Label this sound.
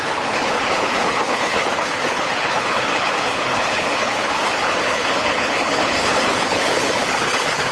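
freight train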